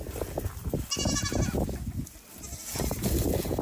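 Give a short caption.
Goats bleating.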